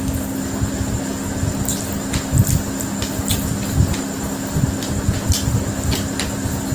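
Eating sounds of fingers squishing and mixing biryani rice with chicken curry by hand, with scattered small clicks and soft low thuds. A steady low hum runs underneath.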